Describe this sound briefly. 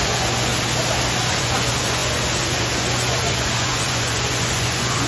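Steady rushing of a waterfall: an even hiss with a steady low hum beneath it and faint distant voices.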